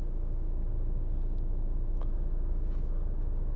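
Audi Q3's 2.0 TDI four-cylinder turbodiesel and tyre noise heard inside the cabin while driving: a steady low hum, with a couple of faint ticks about halfway through.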